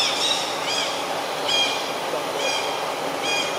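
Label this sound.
animal call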